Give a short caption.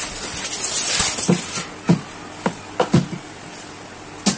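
A white plastic dish-drying rack being handled and set down: irregular knocks and clatters of hard plastic.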